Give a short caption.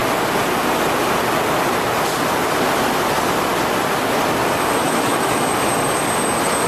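Meatball production line running, a loud, steady, even machine noise with no distinct rhythm.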